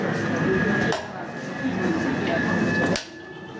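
Hand-operated lithographic press having its pressure lever pulled down to put the pressure on the stone, giving two sharp metal clacks about two seconds apart.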